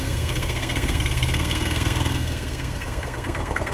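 Auto-rickshaw's small engine running at low speed as the three-wheeler moves slowly forward, a steady pulsing putter that eases a little toward the end.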